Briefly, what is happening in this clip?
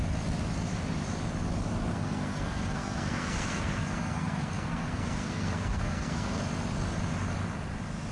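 Twin PT6A turboprop engines of a U.S. Navy UC-12F Huron (military Beechcraft King Air) running on the ground. It is a steady propeller drone with a faint high turbine whine that comes and goes.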